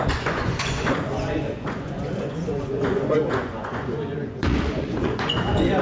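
Table tennis balls clicking off bats and tables at irregular moments, with indistinct chatter of other people in the hall.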